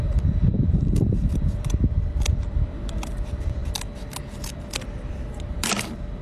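Kitchen scissors snipping through the hard shell of a cooked king crab leg: a series of sharp, irregular clicks and cracks, with a longer crackle about five and a half seconds in. A steady low rumble lies underneath.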